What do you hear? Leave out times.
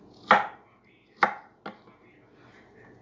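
Kitchen knife cutting summer squash on a wooden cutting board: a handful of separate chops at irregular spacing.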